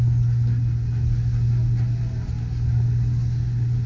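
A steady, low mechanical hum, like a motor running without change.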